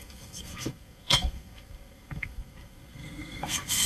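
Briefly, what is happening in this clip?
Flat side of a deba knife's blade rubbed back and forth on a wetted Shapton Glass 1000-grit whetstone to polish the shinogi line: a rapid, even run of hissing, scraping strokes.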